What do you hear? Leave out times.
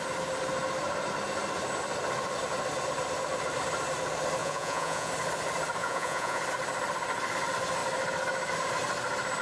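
Titan automatic slitter rewinder running, winding printed plastic film onto a roll: a steady mechanical hum with a thin high whine, even in level throughout.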